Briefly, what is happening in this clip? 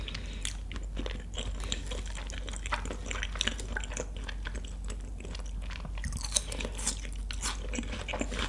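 Close-miked chewing of raw beef tartare with a slice of cheese, with many short mouth clicks and smacks.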